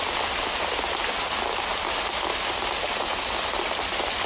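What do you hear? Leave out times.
Steady rain, its many single drops ticking on a hard surface, even and unbroken throughout.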